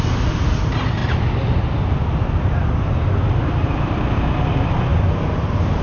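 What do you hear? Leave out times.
Motor scooter being ridden through dense street traffic: its small engine running under throttle amid the steady noise of surrounding scooters and cars.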